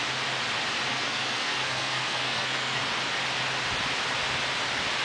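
Heavy tropical rain pouring down in a dense, steady hiss, with strong wind; low gusty rumbles come in about three and a half seconds in. A faint steady low hum lies beneath.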